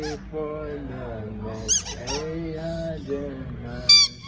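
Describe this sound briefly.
Rubber squeak toy squeaked by a puppy chewing on it.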